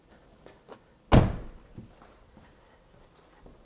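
A car door shut with a single solid thud about a second in, followed by a few faint light knocks.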